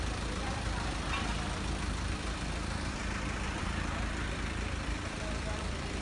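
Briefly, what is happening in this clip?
Steady low hum of an idling vehicle engine.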